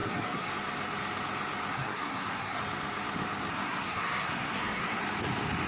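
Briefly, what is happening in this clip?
A heavy truck's engine idling steadily.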